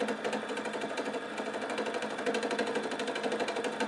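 Simplicity 12-needle deluxe felting machine running, its needles punching into the felt in a rapid, even rhythm.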